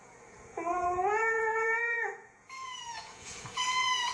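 Long drawn-out cat meows from a cat video playing on a tablet, then high, steady whining from a Doberman near the end, twice.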